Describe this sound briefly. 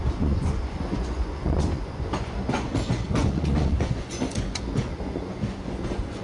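Indian Railways passenger coach running at speed, heard at its open door: a loud steady rumble with the clickety-clack of the wheels on the track, irregular sharp clicks throughout.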